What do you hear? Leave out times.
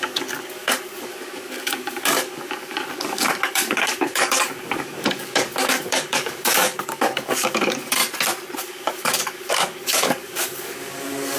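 Bar clamps and pine boards being handled and tightened, a run of scattered clicks and knocks.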